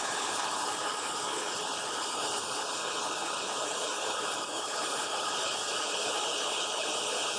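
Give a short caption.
Vacuum cleaner running steadily, a constant rushing hiss with no change in pitch, as it is worked over a truck's interior carpet.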